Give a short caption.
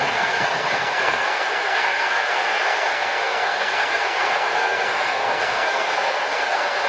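Passenger coaches of an electric-hauled express train passing at speed: a steady rush of wheels on rails.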